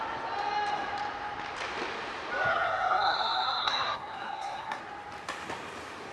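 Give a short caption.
Live sound of an ice hockey game in an indoor rink. Repeated sharp clacks and thuds come from sticks, puck and boards, mixed with players' voices calling out in short shouts.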